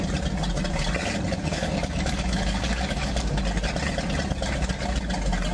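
Marine Oldsmobile 455 V8 in a jet boat running steadily at a constant speed during its first-fire camshaft break-in.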